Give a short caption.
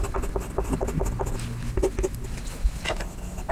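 Chalk tapping and scratching on a chalkboard as block-capital lettering is written.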